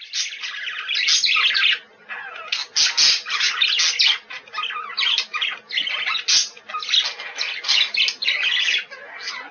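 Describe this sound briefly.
Budgerigar warbling chatter: a rapid, unbroken stream of chirps, squawks and sharp clicks.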